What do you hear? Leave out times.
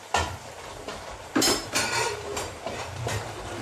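Wooden spatula stirring broth in a metal wok, scraping and knocking against the pan in scattered clacks.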